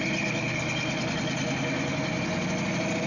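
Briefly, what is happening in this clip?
1966 Chevrolet Chevelle Malibu's 327 cubic-inch V8 with a four-barrel carburettor and Flowmaster dual exhaust, idling.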